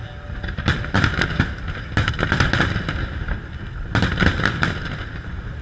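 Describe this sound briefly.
Aerial display fireworks bursting in volleys.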